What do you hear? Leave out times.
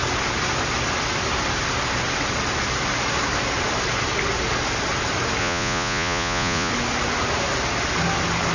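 Small artificial rock waterfall falling steadily into a koi pond: an even, constant splashing rush of water.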